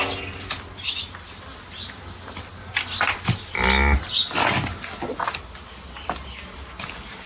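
Cow giving one short, low moo about three and a half seconds in, while her calf suckles, with a fainter higher call near the start.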